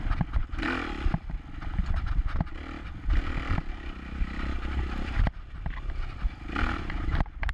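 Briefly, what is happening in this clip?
Dirt bike engine revving up and backing off again and again as it is ridden hard over a rough, rutted trail. Frequent knocks and rattles come from the bike over the bumps.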